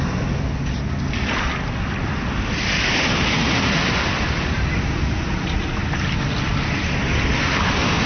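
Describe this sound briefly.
Small waves breaking and washing up over a sandy beach.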